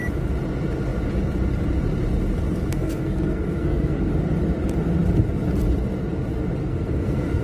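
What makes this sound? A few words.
vehicle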